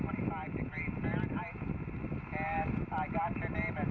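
A man's voice received over single-sideband on a ham radio transceiver's speaker: narrow and tinny, weak but clear, with band hiss and a low rumble underneath.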